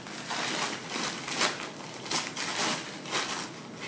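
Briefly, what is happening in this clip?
Newspaper crinkling and rustling in irregular bursts as a small dog bites, pulls and shakes it.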